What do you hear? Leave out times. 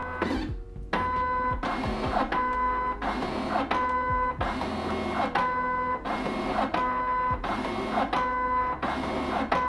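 IDP Smart 30 ID card printer running its cleaning cycle. Its card-feed motor whines, stopping and starting again and again, as the cleaning card is driven over the rollers.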